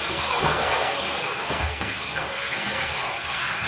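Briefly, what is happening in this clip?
Water spraying steadily from a handheld shower head onto a wet cat's fur and the bottom of a bathtub, rinsing out the shampoo.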